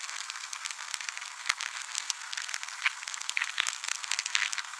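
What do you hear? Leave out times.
Steady dense crackling over a hiss, like countless tiny clicks.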